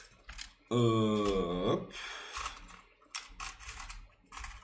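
Light clicks and rattles of small metal SIM card trays being handled and tried against a phone's SIM slot, a few separate clicks at the start and again in the second half. About a second in, a man's voice hums briefly.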